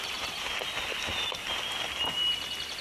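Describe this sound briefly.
Bald eagle moving sticks and fluff in its nest right beside the microphone: scattered clicks and rustles.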